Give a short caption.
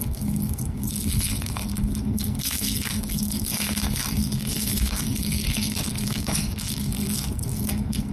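Clear plastic protective film crinkling and tearing in faint, irregular crackles as it is peeled off a metal mesh watch bracelet.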